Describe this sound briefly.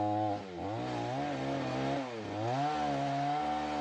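Two-stroke Newwest chainsaw with a 22-inch bar cutting into a fallen sonokeling (Indian rosewood) log, its engine pitch rising and falling over and over as the throttle is worked through the cut.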